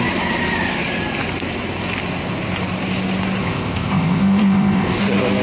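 Suzuki Carry DA63T's 660cc K6A three-cylinder engine idling with a steady low hum, a little louder near the end.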